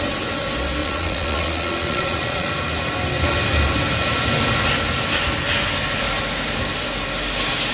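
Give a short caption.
Chiron gantry-type milling machine running under power: a steady hiss with faint high, steady tones.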